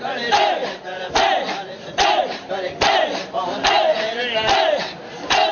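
Crowd of men chanting a mourning lament together while beating their chests in matam. The open-handed chest strikes land in a steady rhythm, a little more than one a second.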